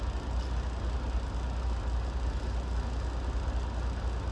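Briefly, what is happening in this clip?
Semi-truck idling: a steady low rumble heard inside the cab.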